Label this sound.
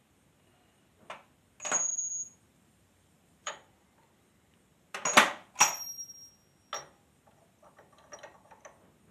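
metal tools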